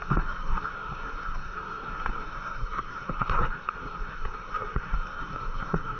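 Bicycle riding over an asphalt pump track: steady tyre rolling noise and wind rumble on the microphone, broken by frequent sharp clicks and knocks from the bike rattling over the rollers, the sharpest about three seconds in.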